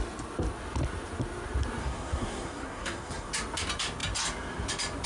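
Honey bees buzzing from a colony just opened in a house soffit, with scattered sharp clicks and knocks, most of them in the second half.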